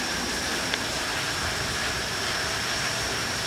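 Heavy rain pouring down in a steady, dense hiss, with one light click about half a second in.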